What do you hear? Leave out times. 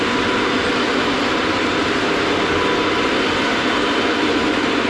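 O-gauge three-rail model trains running on a layout: a steady rumble of metal wheels rolling over track as a long train of model tank cars passes, with a steady hum under it.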